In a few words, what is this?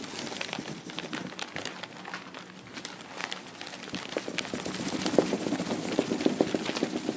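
crackling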